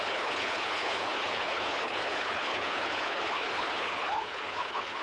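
Loud, steady rush of river water pouring over a concrete weir. Children's voices call out briefly about two-thirds of the way through.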